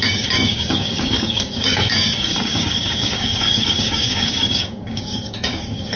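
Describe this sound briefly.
Small wire whisk beating fast in a stainless steel saucepan, its wires rattling and scraping against the metal pan as agar powder is whisked into heating lemon juice.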